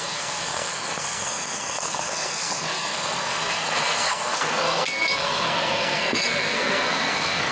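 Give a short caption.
Oxy-fuel cutting torch hissing steadily as its flame cuts through a steel bar.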